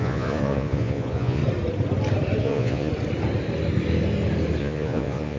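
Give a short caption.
Busy street ambience: motorcycle and motor-vehicle engines running.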